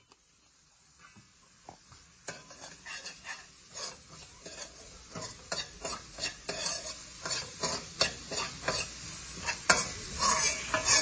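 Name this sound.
stir-frying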